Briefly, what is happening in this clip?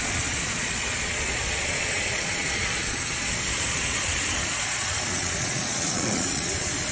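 Pressure washer spraying a steady jet of water through an HVAC unit's finned coil, a continuous hiss as it rinses the cleaning soap out.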